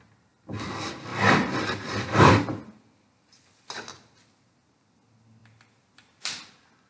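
Caucasian fir and thuja branches rustling as they are picked up and handled: a long, loud rustle about half a second in that lasts some two seconds, then two short rustles near the middle and near the end.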